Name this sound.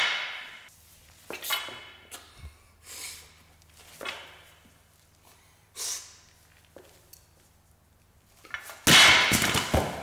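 barbell drop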